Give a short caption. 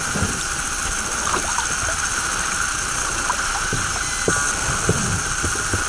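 Pike splashing and thrashing in a landing net as it is scooped out of the water and lifted into an inflatable boat, over a steady hiss.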